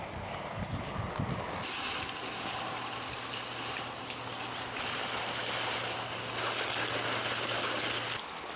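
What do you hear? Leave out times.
Rustling and wind noise from troops moving through grass and brush, with faint indistinct voices. A low steady hum comes and goes several times.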